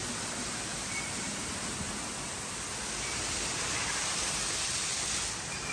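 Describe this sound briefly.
Conveyor car wash tunnel at work: a steady rush of water spraying onto the vehicle and cloth brushes and curtains rotating against it. The rush swells louder a few times as the car passes different machines.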